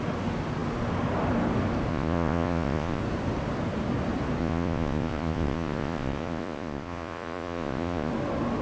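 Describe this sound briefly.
Jet airliner engines running.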